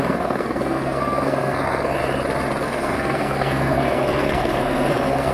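Light helicopter hovering low over water, its rotor and engine running steadily with a constant low hum.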